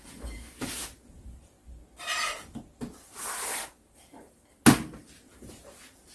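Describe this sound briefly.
Handling sounds: several short scraping, rubbing sounds as a pizza slice is pulled off the pizza on its peel and a ceramic plate is moved about.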